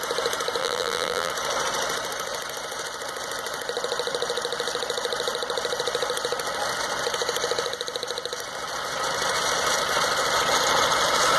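Running 2.0-litre four-cylinder engine of a 2006 Stratus, its cylinder 3 plug wire pulled at the boot so the spark snaps across in rapid, even ticks. The ticking comes in two stretches, briefly about half a second in, then for about four seconds from the middle on. The engine runs on with little change with the wire off, the sign of cylinder 3 being the misfiring one.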